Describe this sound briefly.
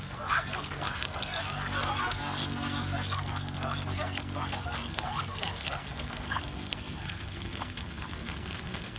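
A crowd of guinea pigs feeding on cabbage leaves.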